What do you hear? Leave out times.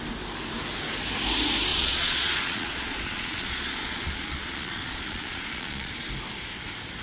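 Traffic on a wet street.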